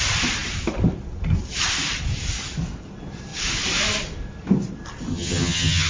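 Four bursts of hissing, each about a second long and roughly two seconds apart, over scattered low knocks and thuds.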